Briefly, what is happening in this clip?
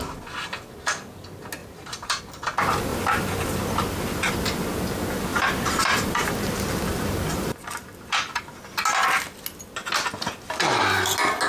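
Light bar mounting bolts and brackets clinking and clicking against an aluminium roof-rack crossbar as they are fitted and tightened by hand.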